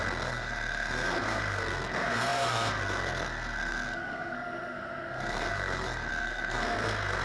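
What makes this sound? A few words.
engine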